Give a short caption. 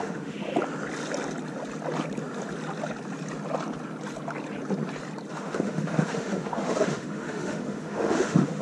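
Wind and water noise with a faint steady low hum underneath and scattered knocks and clicks.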